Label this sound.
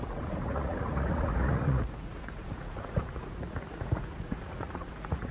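car engine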